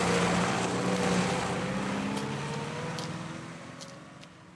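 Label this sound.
engine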